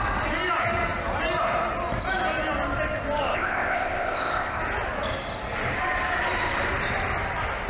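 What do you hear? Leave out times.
Basketball bouncing on a hardwood gym floor, with indistinct voices of players and spectators echoing in the large hall.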